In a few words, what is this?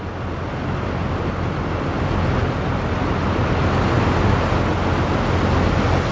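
waterfall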